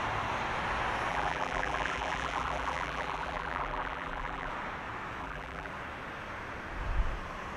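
Airbus A320neo jet engines running as the airliner touches down and rolls out: a steady rushing hiss that slowly fades. A low rumble of wind on the microphone comes in near the end.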